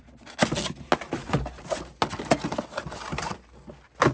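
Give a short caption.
Cardboard packaging being handled and opened by hand: scattered taps, knocks and flap scrapes.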